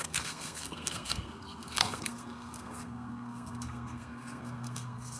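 A run of sharp clicks and crunches over the first two seconds, the sharpest about two seconds in, followed by a faint, steady low hum.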